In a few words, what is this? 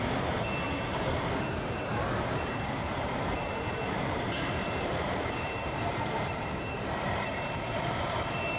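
reversing beeper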